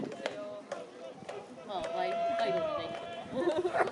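Baseball spectators talking and calling out, with one long drawn-out shout around the middle. A single sharp crack comes about half a second in, as the pitch reaches home plate.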